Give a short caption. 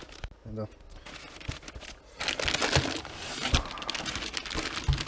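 Plastic bag wrapping crinkling and rustling as a wrapped oscilloscope is handled in its foam packing.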